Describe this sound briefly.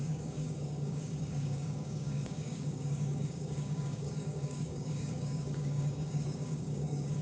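Steady low hum of woodworking machinery running, with a faint high hiss over it.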